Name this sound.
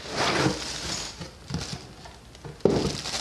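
plastic bag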